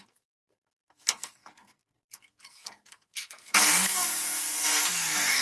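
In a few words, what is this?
chop saw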